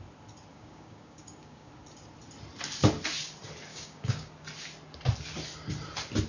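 Footsteps on a wooden floor: a few faint clicks, then about five or six thuds over some three and a half seconds, starting about two and a half seconds in, the first the loudest.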